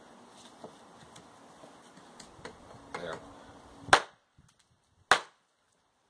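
Hatchet chopping across the grain of a piece of wood, four sharp blows about a second apart starting about halfway through, after some lighter knocks.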